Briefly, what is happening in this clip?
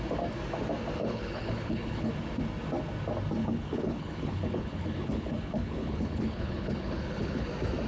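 Class 390 Pendolino electric train rolling past on the rails.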